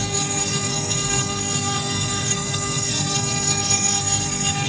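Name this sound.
CNC router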